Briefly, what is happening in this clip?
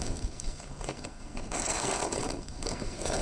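Sheets of printed paper rustling and crinkling as they are handled and lifted.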